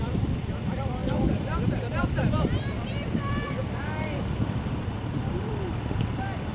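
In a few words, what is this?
shouting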